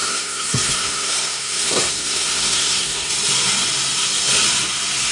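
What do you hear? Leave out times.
Hand-cranked rotary vegetable grater shredding carrots against its perforated steel drum.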